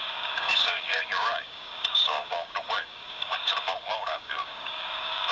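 Speech from a low-quality tape recording of a conversation: thin and tinny, with a faint hiss underneath.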